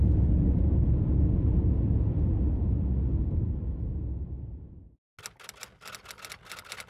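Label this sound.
car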